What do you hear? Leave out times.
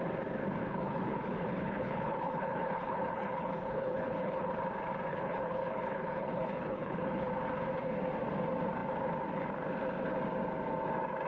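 A helicopter running steadily: a continuous engine-and-rotor drone whose pitch holds constant.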